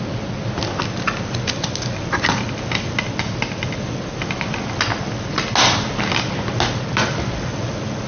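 Plastic clicks and taps from handling an open multi-disc Blu-ray case as its hinged clear disc tray is turned over and a disc is taken off its hub. The loudest is one sharp snap about five and a half seconds in, followed by a few lighter clicks.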